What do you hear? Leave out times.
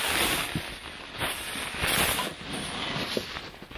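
Irregular rustling and crunching of a person moving about in snow and handling a backpack, with a few short clicks.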